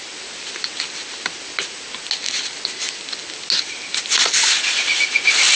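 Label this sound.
plastic switch lid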